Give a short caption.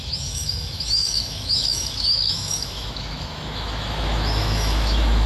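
Common swifts and house martins calling: many short, shrill, high-pitched calls repeated throughout.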